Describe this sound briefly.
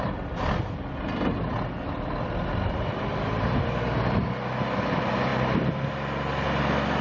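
1972 Mack RS785 truck's six-cylinder turbo diesel engine running, its note shifting up and down in steps several times.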